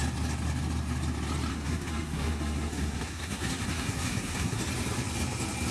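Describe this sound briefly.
A 421 cubic-inch stroker LS V8 in a 1975 Buick LeSabre starts up and runs loud.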